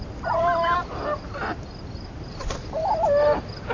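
A domestic turkey gives two short, wavering calls, one about half a second in and another about three seconds in, over a steady high insect trill.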